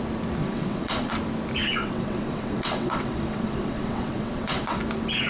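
Plastic button clicks of a handheld remote control, each press a quick double click, repeated four times about two seconds apart, with two short chirps in between, over a steady low hum.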